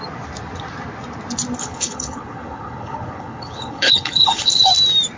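A dog barking in short sharp bursts, faint about a second in, then louder and with a high whining tone about three and a half to four and a half seconds in.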